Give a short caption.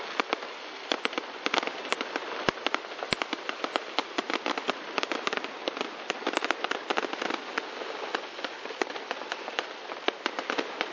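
Aerial fireworks display.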